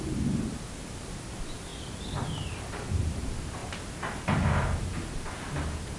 Kollafoss, Vesturárdalur, Northwest, Iceland - Wind, Metals, Sheep & Birds
Recording inside an old abandoned concrete barn with wind hitting loose metal along with the occasional sounds of sheep and birds. Recorded with a Zoom H4N